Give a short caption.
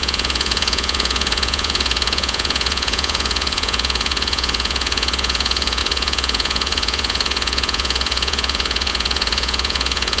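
Steady mechanical running noise over a constant low hum, unchanging throughout with no separate events.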